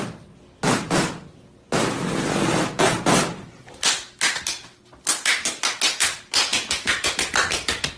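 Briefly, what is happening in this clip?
A long series of sharp knocks and taps in an uneven rhythm, some in quick runs.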